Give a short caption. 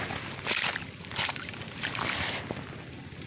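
Water sloshing and splashing as a mesh fish keep net is moved about in shallow water.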